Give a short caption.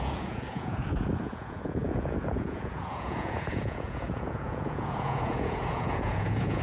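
BNSF diesel locomotives passing at the head of a double-stack container train.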